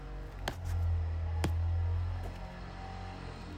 Sound effects > Natural elements and explosions
Koa walking on stone1
floor, stone, walking